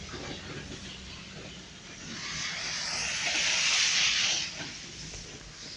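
A vehicle's low engine rumble, with a rushing hiss of water that swells from about two seconds in and fades just before five, typical of tyres cutting through a flooded street.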